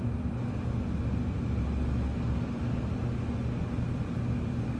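Steady low mechanical hum with a faint, steady high whine above it.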